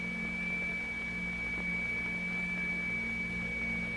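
A single steady, high-pitched pure test tone, held without change, of the kind used to set the material vibrating in a sound-figure demonstration. It sits over a low hum and light hiss from an old film soundtrack.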